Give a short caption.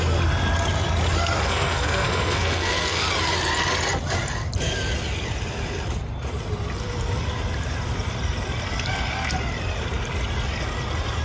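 Electric motor of an RC crawler truck (Castle 1412 3200KV brushless) whining as it drives through a shallow creek, with water splashing.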